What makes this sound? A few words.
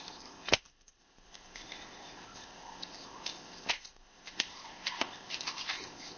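hole punch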